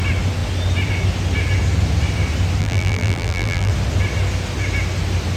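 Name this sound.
animal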